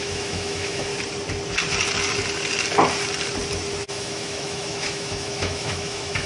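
Tortilla cooking on a cast-iron griddle with a faint sizzle over a steady low hum. A sharp tap comes about one and a half seconds in, and a louder soft thump about two and a half seconds in as the tortilla is flipped and laid back down on the hot iron.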